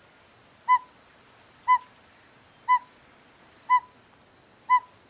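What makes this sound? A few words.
owl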